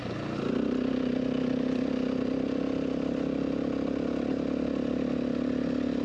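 KTM dirt bike engine running under way at steady revs; the note drops briefly near the start, then picks back up about half a second in and holds.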